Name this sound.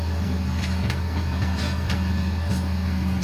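appliance hum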